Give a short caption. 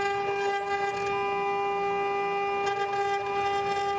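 Spindle motor of a desktop 9018 CNC router whining steadily at one high pitch with a stack of overtones, over a noisy hiss as its engraving bit carves a relief into a wooden panel.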